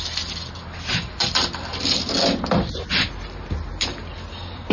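A steel tape measure being pulled out and laid along a siding panel: scattered handling clicks and knocks, the loudest about halfway through and another near the end.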